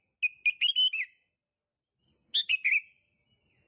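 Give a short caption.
Sooty-headed bulbul (kutilang) calling.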